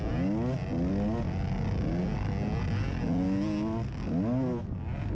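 Dirt bike engine heard from the rider's own bike, revving up and falling back again and again as the throttle is worked along the trail.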